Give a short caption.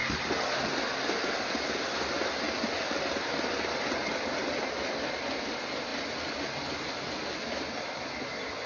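O-scale MTH Baltimore & Ohio E8 model diesel train with passenger cars running on O-gauge track, a steady rolling rumble and rattle of wheels on rail.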